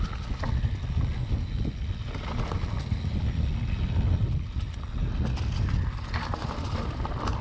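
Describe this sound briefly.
Mountain bike ridden over a dirt singletrack, heard through a handlebar-mounted camera: a steady low rumble from the tyres and frame, with rattles and clicks as the bike jolts over the ground.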